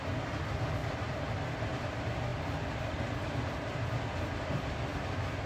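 Steady low rumbling background noise with a faint hiss, unchanging, with no distinct strokes or knocks.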